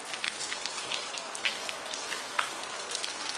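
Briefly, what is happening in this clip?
Steady rain falling on a garden patio, a continuous hiss with many separate drops ticking close by.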